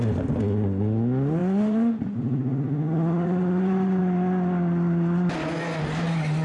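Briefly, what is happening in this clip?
Skoda Fabia R5 rally cars' turbocharged 1.6-litre four-cylinder engines driven hard, the pitch climbing and dropping with throttle and gear changes.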